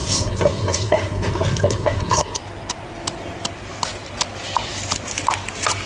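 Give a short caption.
Wooden pestle pounding sliced onion and garlic in a clay mortar.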